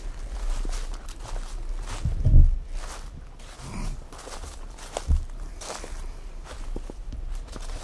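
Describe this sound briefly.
Footsteps crunching through dry leaf litter on a forest floor, irregular, with brush rustling and low thumps along the way.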